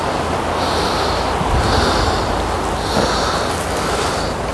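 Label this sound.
breathing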